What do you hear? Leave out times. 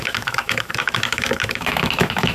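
Fast, continuous typing on mechanical keyboards.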